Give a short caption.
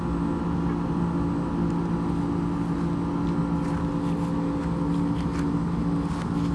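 ASP 91AR two-stroke glow engine on a model aeroplane idling steadily at an even pitch.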